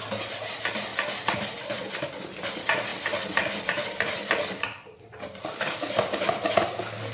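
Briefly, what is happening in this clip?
A wire whisk beating thick chocolate cake batter in a bowl: fast, rapid clicking strokes of the wires against the bowl. The beating comes in several long runs with short breaks between them.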